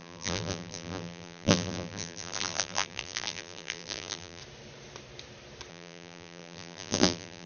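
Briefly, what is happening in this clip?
Paper-wrapped packets of Mosin rifle cartridges handled and pulled from a metal ammo tin: crinkling paper and twine with bursts of small clicks, and a few sharper knocks against the tin.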